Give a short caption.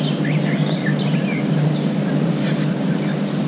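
Small birds chirping, with several short high whistles, over a steady low hum, recorded through a GoPro HERO5 Black's built-in microphone. This is a sample of that camera's built-in mic sound, which the owner finds not very good.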